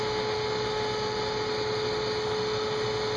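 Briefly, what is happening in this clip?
Dust extractor running steadily through a hose on a sliding compound miter saw.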